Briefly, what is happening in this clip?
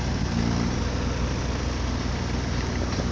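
Site dumper's diesel engine running steadily, with a mini digger working alongside.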